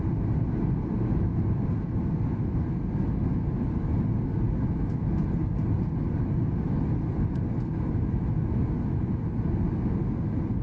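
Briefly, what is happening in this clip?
Steady low rumble and rush of a jet airliner's engines and airflow, heard from inside the passenger cabin during the descent toward landing.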